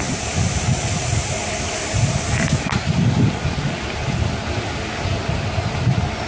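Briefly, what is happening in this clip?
Autostar I730 LCA motorhome's engine running at low speed as the motorhome manoeuvres slowly.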